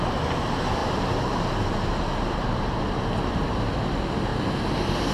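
Steady street ambience: an even rushing of traffic noise and wind on the microphone, with no distinct events.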